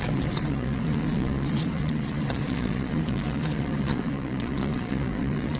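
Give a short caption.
Basketball cards, many in plastic sleeves, being flipped through by hand: light rustling and scattered small clicks of card and sleeve edges, over a steady low hum.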